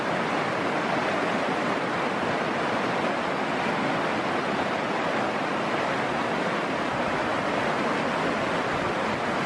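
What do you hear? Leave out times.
River water rushing over rocks in shallow rapids: a loud, steady rush.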